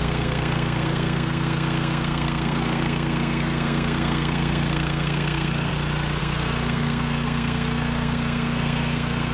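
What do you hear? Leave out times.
Portable bandsaw mill's gas engine running steadily while its band blade saws through a log, the saw head pushed along by hand.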